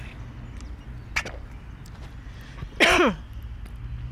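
A woman clears her throat once, a short loud sound dropping in pitch about three seconds in, after a drink. A small click comes about a second before the midpoint.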